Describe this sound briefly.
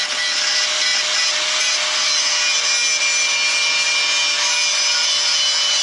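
A handheld power tool abrading rusty sheet steel on a fender, running steadily throughout.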